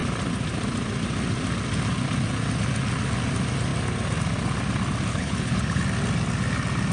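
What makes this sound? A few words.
aircraft engine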